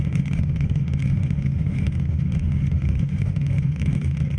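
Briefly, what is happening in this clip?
Steady, loud low rumble of wind buffeting the microphone of a camera on a road bicycle moving at race speed, mixed with road and tyre noise.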